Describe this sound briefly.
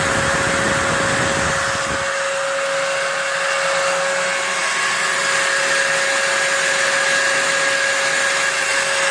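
Home-built CNC mill's router spindle and dust-extraction vacuum running steadily, a constant whine over a rushing hiss, as the bit mills a dish into pink foam board.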